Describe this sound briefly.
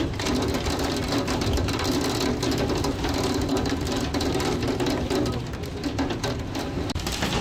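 Heavy hail and rain pelting a wooden deck and the house windows: a dense, steady clatter of many small hailstone hits over the rush of rain.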